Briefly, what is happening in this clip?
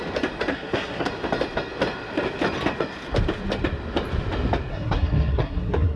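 Railroad cars rolling past, their wheels clicking over the rail joints in a quick, uneven clickety-clack.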